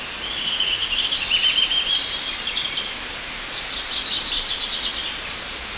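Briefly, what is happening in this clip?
Small birds chirping and twittering: many short calls, quick trills and rising and falling whistles, overlapping throughout, over a faint steady hiss.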